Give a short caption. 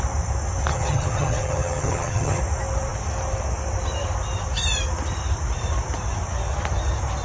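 Steady, high-pitched chorus of insects over a low rumble.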